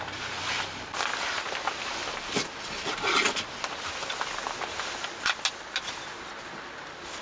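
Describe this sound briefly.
Handling noise of a folding metal pocket stove being unfolded and set on a metal tray: scattered clicks and light metallic clatter.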